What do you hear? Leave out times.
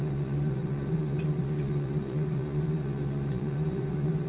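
Jet airliner cabin noise over the wing: the engines run at low power with a steady drone and whine as the plane rolls slowly on the runway after landing. A few faint clicks or rattles come now and then.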